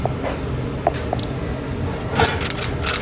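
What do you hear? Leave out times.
Freezer condensing unit running with a steady low hum.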